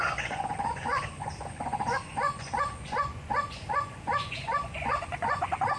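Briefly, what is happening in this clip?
White-breasted waterhen calling.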